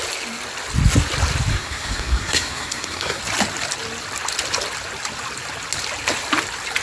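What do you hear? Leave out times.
Stream water running and trickling through a beaver dam, with scattered sharp splashes and knocks as sticks and mud are raked out of the dam.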